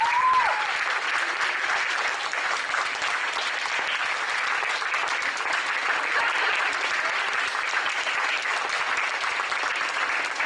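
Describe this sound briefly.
Audience applauding: dense clapping that starts suddenly and keeps on.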